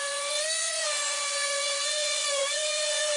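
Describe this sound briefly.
Parkside PMFS 200 C3 multi-function sander running with its rectangular orbital pad, sanding old paint off a wooden board.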